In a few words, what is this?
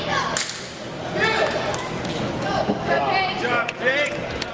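whistle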